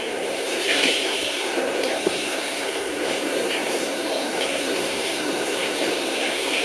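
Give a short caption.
Handheld shower head spraying a steady stream of water onto a wet cat and the shower wall, with a few brief louder moments.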